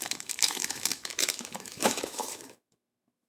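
Crackling and rubbing of a hard plastic graded-card slab as hands turn it over close to the microphone. The irregular crackle stops sharply about two and a half seconds in.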